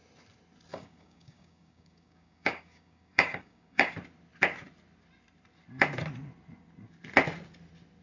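A kitchen knife chopping bell pepper on a plastic cutting board: about seven sharp knocks of the blade hitting the board at an uneven pace, with short pauses between cuts. The cook calls it a bad knife for the job, preferring a serrated edge.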